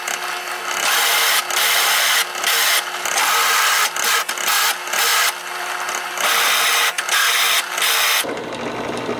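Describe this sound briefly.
Drill press running with its twist bit cutting through 5160 leaf-spring steel.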